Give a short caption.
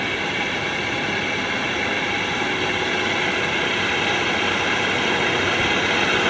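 A tractor's diesel engine runs at a steady pitch as it tows a boat on its trailer over sand, growing louder as it comes closer.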